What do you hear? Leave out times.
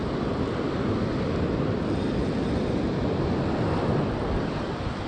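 Ocean surf breaking and washing up the sand, a steady loud rush that swells and eases, with wind buffeting the microphone.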